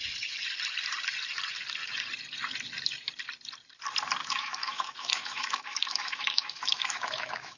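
Water poured from a jug splashing into a shallow saucer birdbath, a steady stream that dips briefly about halfway through and stops just before the end.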